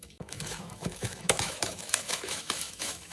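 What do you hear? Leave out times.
Bubble wrap and plastic packaging rustling and crinkling as a DVD box set is pulled out of a cardboard box and unwrapped, with irregular light clicks and knocks of the box being handled.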